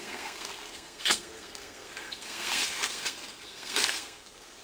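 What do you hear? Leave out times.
Courgette harvest by hand: the large leaves rustle as the plants are pushed aside, with four sharp clicks and knocks as courgettes are cut and dropped into a plastic crate.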